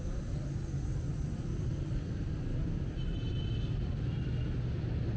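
Steady low rumble of city street traffic passing on the road beside the sidewalk.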